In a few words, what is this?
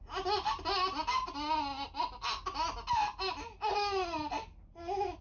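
baby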